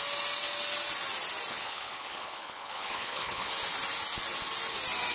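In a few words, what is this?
chainsaw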